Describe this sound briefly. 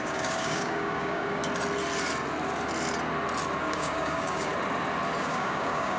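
Tracked asphalt paver's diesel engine running steadily, with irregular rasping scrapes of rakes and shovels working through fresh asphalt mix.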